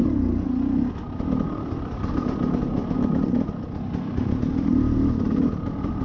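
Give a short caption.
Two-stroke dirt bike engine ridden over rough trail, the throttle blipped on and off again and again so the revs keep rising and falling.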